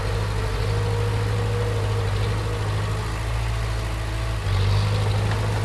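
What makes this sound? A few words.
diesel engine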